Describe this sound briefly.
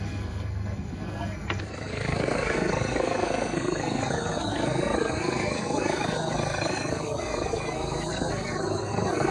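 A rigid inflatable boat's outboard engine runs at sea amid wind noise and indistinct voices.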